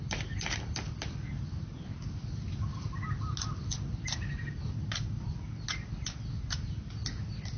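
Small plastic toy pieces clicking and tapping against each other: sharp, irregular clicks about two or three a second, over a low steady hum.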